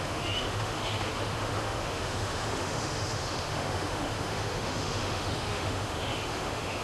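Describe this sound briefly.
River water flowing with a steady rush, while small birds chirp at scattered moments.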